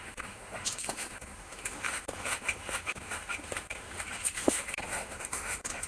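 Close-up eating sounds: fingers squishing and mixing rice with curry on a glass plate, and chewing, heard as irregular small clicks and crackles.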